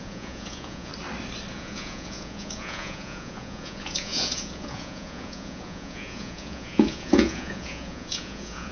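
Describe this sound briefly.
Close-up mouth sounds of eating cow's-foot mocotó with farofa by hand: wet chewing, sucking and gnawing at the gelatinous bone, with scattered lip smacks and clicks.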